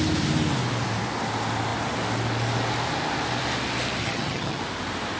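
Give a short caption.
Road traffic on a wet street: a steady hiss of tyres on wet tarmac.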